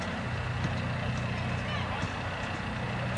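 A steady low mechanical hum, like an engine or generator running, with faint distant voices of players calling across the field.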